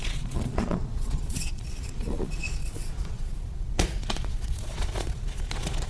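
Gym chalk crushed by hand: dry, crisp crunching and crackling as chalk lumps crumble between the fingers, over a steady low hum. The crunching eases off about a second in. About three and a half seconds in, one sharp crack comes as a hand squeezes a stone-shaped chalk block, followed by more crumbling.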